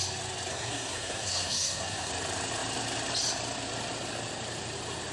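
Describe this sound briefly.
Car engine idling steadily, a low even hum, with short brief hissing scuffs now and then.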